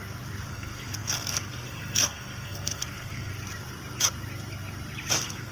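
Folding pruning saw scraping across a cassava stem cutting in about five short, irregularly spaced strokes, scoring the bark lightly around the stem.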